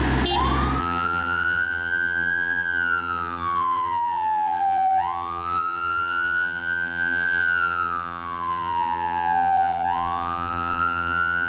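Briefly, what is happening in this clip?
Emergency vehicle siren on a slow wail.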